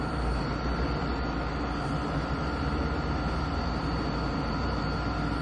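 Steady, unchanging hiss with a low hum and two faint constant high whines, like a running fan or room machine.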